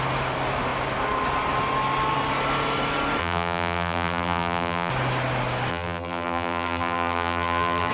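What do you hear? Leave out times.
Honda CB650F inline-four engine running at cruising speed under steady wind and road noise. The engine tone steps up and back down a few times as the throttle is opened and eased.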